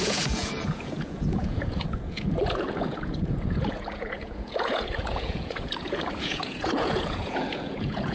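Wind buffeting the microphone and small waves lapping around a float tube on open water, with a few short knocks about five and seven seconds in.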